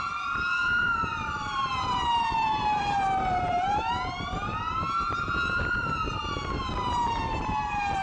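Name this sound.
police siren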